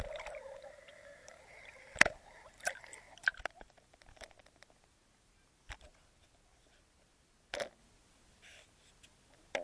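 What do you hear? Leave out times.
Knocks and clicks of a fishing fish-cam being jostled as it is hauled out of the water and handled.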